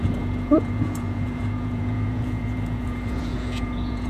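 Steady low mechanical drone of a distant engine in the background, with a few faint light clicks and a short rising tone about three-quarters of a second in.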